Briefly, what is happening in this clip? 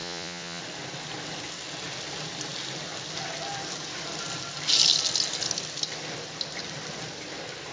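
Cireng frying in hot oil in an aluminium wok: a steady sizzle.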